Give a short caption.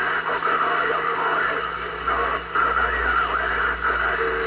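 CB radio receiver on 27.005 MHz putting out steady static hiss, with faint, wavering distant voices fading in and out through the noise. These are weak long-distance signals carried by sporadic-E propagation.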